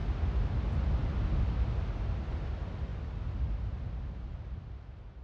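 Steady rushing noise with a deep rumble underneath, fading out over the last couple of seconds to silence.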